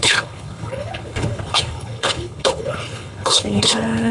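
Spatula scraping and knocking against a metal wok while tossing rice noodles, with several sharp clacks spread through, the loudest just after the start and about three and a half seconds in. A short steady voice-like tone sounds near the end.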